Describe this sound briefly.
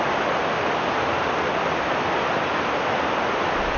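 Stream water rushing steadily over a low rocky ledge in a small cascade.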